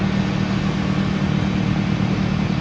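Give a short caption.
Federal Signal STH-10 siren coasting down after its test: the slowing rotor gives a low, steady drone, minutes into its very long wind-down.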